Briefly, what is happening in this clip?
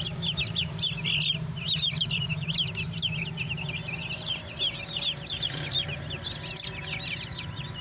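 A group of chicks peeping continuously: a dense stream of short, high peeps over a steady low hum.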